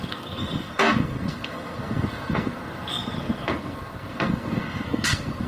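Metal nuts and bolts being tightened by hand with a makeshift tool on a plastic box, giving about five sharp clicks and knocks, the loudest about half a second in.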